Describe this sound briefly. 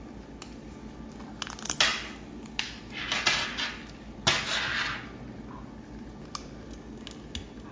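Stainless-steel Milanese mesh watch band handled in the hands: scattered sharp clicks and short bursts of rustling.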